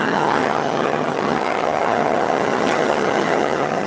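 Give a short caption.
NJ Transit Multilevel passenger train pulling into the station and rolling past close by, wheels clattering on the rails.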